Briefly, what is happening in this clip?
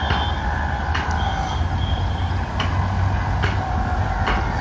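Low steady rumble from a distant approaching electric local train.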